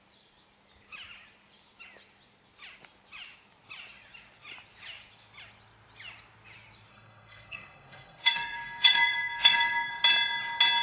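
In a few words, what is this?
crossing bell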